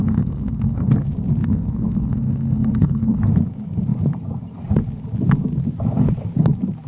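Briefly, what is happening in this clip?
Jet ski engine running steadily under way through choppy water, a low throbbing drone with scattered slaps and splashes of water on the hull.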